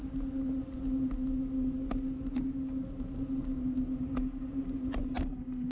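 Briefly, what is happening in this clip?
Wind rumbling on the microphone of a camera rigged to a parasail in flight.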